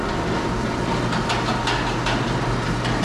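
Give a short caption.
Two-post vehicle lift running as it lowers.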